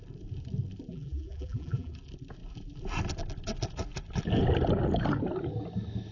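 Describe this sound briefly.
A scuba diver's regulator breathing underwater.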